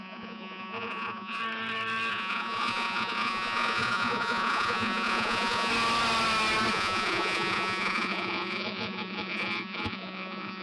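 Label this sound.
snowmobile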